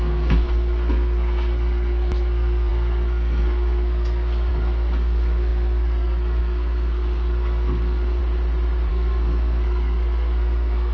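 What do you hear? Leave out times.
Steady low electrical hum with a faint higher whine held over it, and a few light clicks and taps as small parts are handled.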